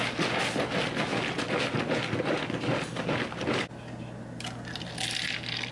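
Dense crackling and clicking of thin plastic being handled, a red plastic party cup and a plastic milk jug, for about four seconds. Near the end, milk starts pouring from the jug into the cup.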